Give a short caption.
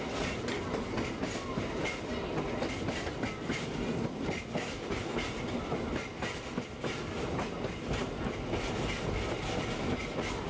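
Electric streetcar running along its track, heard from on board: a steady rumble of wheels on rail, with many irregular clacks and rattles from the rail joints and the car body.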